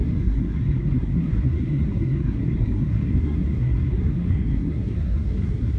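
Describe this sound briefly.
Steady rumble of jet engines and airflow heard inside an airliner cabin during descent.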